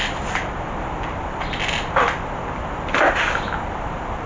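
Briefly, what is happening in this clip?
A few short clicks and knocks from a hot glue gun being worked and set against the plastic viaduct model.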